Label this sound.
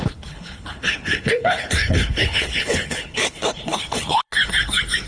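laughter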